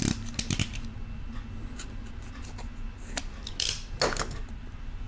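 The edge of a foil-laminate MRE peanut butter pouch being snipped off, with crisp clicks and crinkles of the pouch in the first second, then two short, sharp cutting rustles a little under four seconds in.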